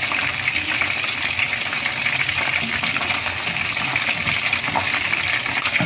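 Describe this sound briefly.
Cornflour-coated fish pieces deep-frying in hot oil in an aluminium wok: a steady sizzle, with occasional light taps of a slotted spatula as pieces are turned and lifted out.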